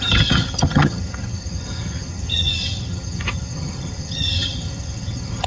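Sharp clicks, the loudest pair about half a second in, from a relay clicking inside the Innovair mini-split's outdoor unit as it first receives power. A bird's short call repeats about every two seconds over a low steady hum.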